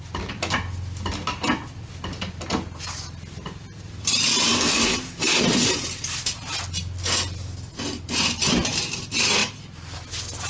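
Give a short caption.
Steel floor jack on a concrete floor being worked to lift a car: a long run of creaks, clicks and knocks as its handle is pumped.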